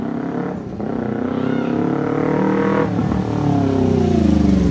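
Kawasaki Ninja 300 parallel-twin running through an SC aftermarket exhaust with its sound-reducing baffle removed. It accelerates and shifts up through the gears: the engine note climbs, drops at a shift about a second in and again about three seconds in, and grows louder as the bike approaches.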